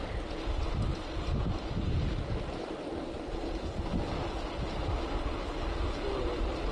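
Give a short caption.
Wind buffeting the microphone of a camera on a moving bicycle, a low gusty rumble that surges and eases, over a steady rush of the bicycle's tyres rolling on asphalt.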